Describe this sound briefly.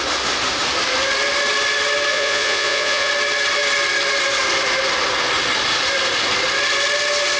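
Reading & Northern steam locomotive No. 425 approaching, its running noise growing steadily louder.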